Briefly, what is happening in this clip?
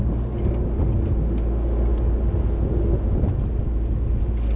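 Tractor engine running steadily under load while pulling a PTO-driven Harley power rake, whose rotating drum churns through loose dirt with scattered clicks and rattles.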